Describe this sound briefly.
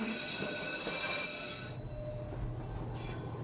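Train wheels squealing on a curve, several steady high-pitched screeching tones at once.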